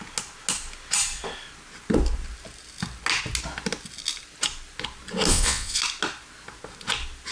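Small screwdriver prying at the plastic casing of a DJI FPV drone battery to free the glued-in LiPo cell: irregular sharp clicks, snaps and scrapes of plastic, with a couple of duller knocks.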